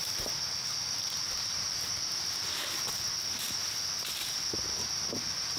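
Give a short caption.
A steady, high insect drone, with scattered footsteps and knocks on stony ground.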